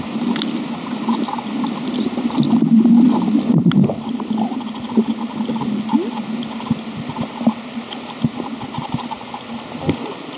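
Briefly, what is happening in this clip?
Underwater sound picked up by a camera held below the surface.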